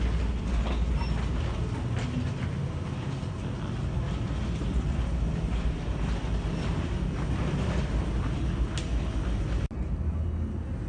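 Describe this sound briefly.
Steady background noise of an airport boarding area with aircraft nearby, a rushing hiss over a low rumble.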